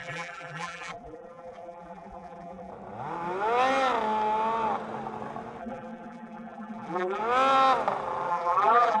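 Snowmobile engine revved in short throttle bursts, each rising and falling in pitch, about three times, with a steady idle between them, as the rider works a tipped sled on a steep powder slope.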